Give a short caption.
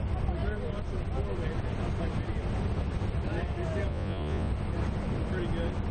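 Jump plane's engine running with a loud, steady drone heard from inside the crowded cabin, with faint muffled voices under it.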